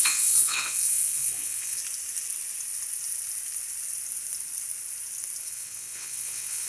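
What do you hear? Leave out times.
Diced carrots and onion sizzling steadily in hot oil in a wok-style pan as they are sautéed, with a spatula scraping and tapping against the metal pan now and then.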